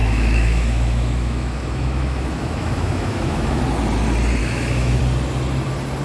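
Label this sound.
vehicle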